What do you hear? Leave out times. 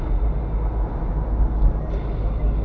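Car interior driving noise: a steady low engine drone under tyre and road rumble.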